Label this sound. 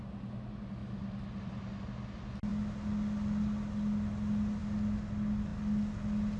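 towboat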